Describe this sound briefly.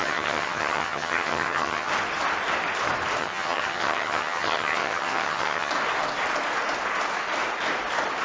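Audience applauding.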